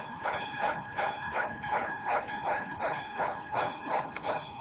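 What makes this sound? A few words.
model locomotive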